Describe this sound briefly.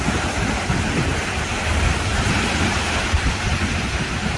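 Small waves washing up a beach, a steady rush of surf, with wind rumbling on the microphone.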